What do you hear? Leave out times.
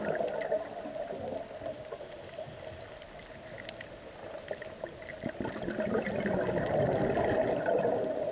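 Scuba diver's exhaled regulator bubbles, heard underwater.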